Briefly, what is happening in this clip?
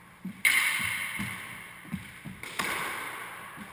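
Squash ball being hit back and forth in a rally: a series of sharp, echoing knocks of racket strikes and the ball hitting the court walls.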